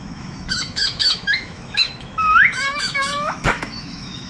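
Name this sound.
parakeet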